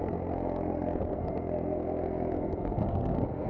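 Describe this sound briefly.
Motorcycle engine running while riding along a dirt road, its pitch rising and falling with the throttle.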